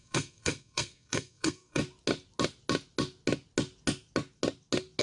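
Steel pipe tool chiselling into the trunk of a trôm tree: a steady run of sharp knocks, about three a second, each with a short faint metallic ring. It is cutting through the bark into the wood to open a hole for gum tapping.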